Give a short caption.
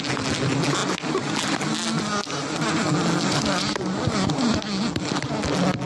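A colony of giant honey bees buzzing en masse around their open hanging comb: a dense, steady drone of many wingbeats at slightly different pitches.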